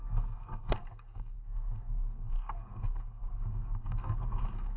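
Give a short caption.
Mountain bike riding down a dirt singletrack, heard through a handlebar-mounted camera: a steady low rumble of wind and vibration, with scattered sharp knocks and rattles as the bike hits bumps in the trail.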